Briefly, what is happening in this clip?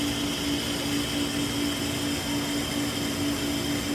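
Aquarium tanks heard up close: a steady hum from the tank pumps and filters over a constant even hiss, unchanging throughout.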